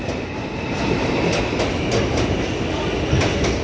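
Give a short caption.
A New York City Subway R142-series train pulls out along the platform and picks up speed.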